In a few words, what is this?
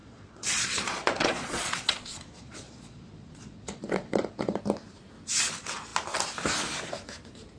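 page turning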